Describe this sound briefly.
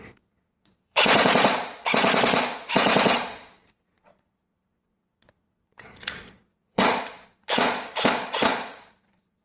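CYMA MP5SD6 airsoft electric gun (AEG) test-firing in bursts of rapid clacking shots from its gearbox and electric blowback bolt. The bursts vary in length.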